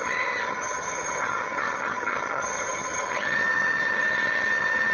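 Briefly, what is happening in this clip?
Bio-Tek Synergy HT microplate reader's internal drive motors moving.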